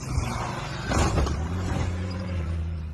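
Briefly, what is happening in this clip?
Jeep Grand Cherokee engine revving under load, wheels spinning as it claws up a steep grassy slope, growing slowly louder.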